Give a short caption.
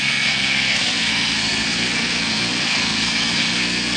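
2004 Yamaha YZF-R6's inline-four engine idling steadily while stopped, with passing traffic.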